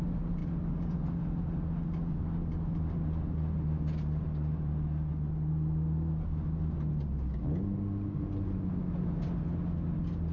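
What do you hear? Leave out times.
Nissan SR20DET turbocharged 2.0-litre four-cylinder engine with a big turbo, heard from inside the cabin while driving.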